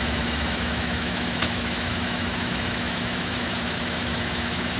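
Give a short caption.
Holden Commodore 3.0-litre V6 idling steadily.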